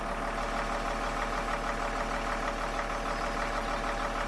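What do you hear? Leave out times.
Opel Omega B 2.5 DTI's Y25DT inline-six common-rail turbodiesel (BMW M57-based) idling cold, heard at the tailpipe.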